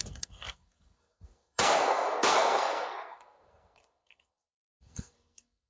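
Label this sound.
pistol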